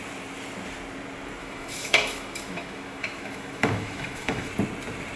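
Wooden chopsticks stirring cassava leaves in an aluminium pot, knocking against the pot's side and rim in a string of sharp clacks from about one and a half seconds in, the loudest first. A steady low hum from the running induction cooker lies underneath.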